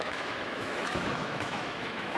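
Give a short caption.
Ice hockey play on an indoor rink: a steady hiss of skates on the ice, broken by several sharp clacks of sticks and puck and thuds against the boards.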